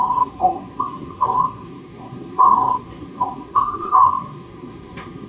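A man whistling a short, idle tune of about ten brief notes, most near one pitch with a few dipping lower and the last ones higher. A single sharp click comes near the end.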